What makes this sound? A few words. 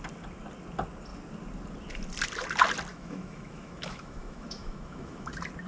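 fish splash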